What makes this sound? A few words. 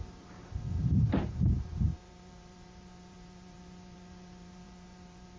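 electrical hum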